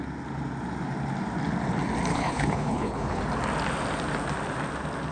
Soundscapes > Urban
voice 14-11-2025 12 car
Car, vehicle